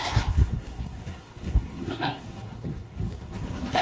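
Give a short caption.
Many goat kids bleating over and over, short and long calls overlapping, some with a wavering pitch.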